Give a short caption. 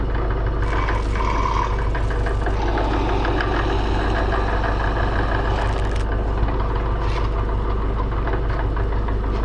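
Belt-driven benchtop drill press running steadily while a 9/64-inch twist bit drills through thin sheet metal held by hand. Bursts of cutting noise come and go as the bit bites through each hole.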